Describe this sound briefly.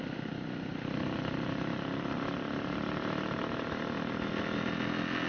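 Small motorcycle engine running under way, its note rising and falling again and again as the bike accelerates and eases off.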